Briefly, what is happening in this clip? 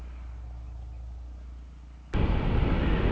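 Honda ADV160 scooter engine running at a steady idle.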